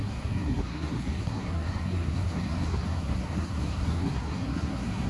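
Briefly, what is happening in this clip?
Loaded ethanol tank cars of a freight train rolling past at steady speed: a steady low rumble of steel wheels on the rails.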